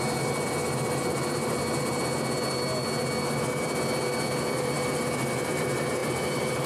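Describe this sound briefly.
Enstrom 480B helicopter's turboshaft engine and rotor, heard from inside the cabin, running steadily with a whine that creeps slowly upward in pitch.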